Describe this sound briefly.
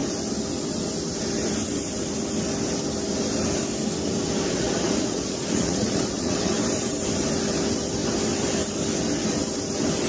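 DeVilbiss DV1-B spray gun (1.2 mm tip, 18 psi) hissing as it sprays paint onto a small plastic part, over a steady hum from the downdraft paint booth.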